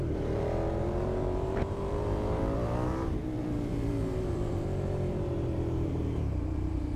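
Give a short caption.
KTM 1290 Super Duke R's V-twin engine idling.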